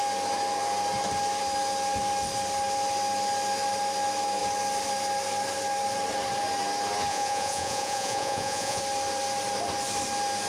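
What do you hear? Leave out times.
Old red canister vacuum cleaner running steadily, its motor giving a constant whine over rushing air, as the floor brush is worked across the floor.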